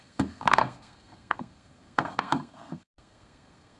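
Hard plastic knocks and clicks, in two short clusters about half a second and about two seconds in with a single click between, as a cabin air filter is pushed down into its plastic housing.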